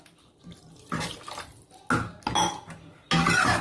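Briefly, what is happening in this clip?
Steel ladle stirring freshly added water into prawn gravy in a kadai: several short scrapes and clinks against the pan with liquid sloshing.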